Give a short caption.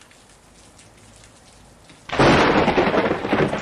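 Steady rain falling.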